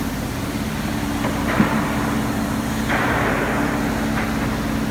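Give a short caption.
Large colliery winding engine running slowly.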